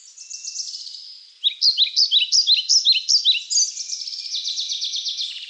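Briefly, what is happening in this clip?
Songbirds singing: phrases of quick, repeated high chirping notes.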